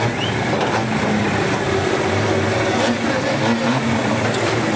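Engine of a rally competition vehicle running at low revs, over a steady background din.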